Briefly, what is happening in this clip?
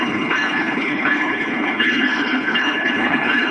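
Lionel O gauge ES44 diesel locomotive running on the layout, its onboard sound system playing a steady diesel engine rumble.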